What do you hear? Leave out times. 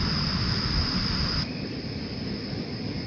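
Insects droning steadily on one high pitch, with faint short chirps above, over a steady rushing noise.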